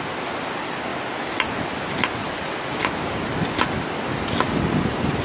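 Kitchen knife slicing a red onion on a wooden cutting board: six sharp knocks of the blade on the board, a little under a second apart, starting about one and a half seconds in.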